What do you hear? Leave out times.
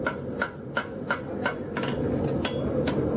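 Farrier's hand hammer forging a steel bar shoe held in tongs on an anvil.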